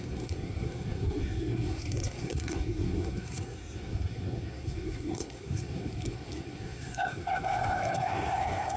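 A rooster crows once, starting about seven seconds in: a long, pitched call that drops in pitch at its end. Around it, light clicks and rustling come from a cast net being handled as prawns are picked out of it.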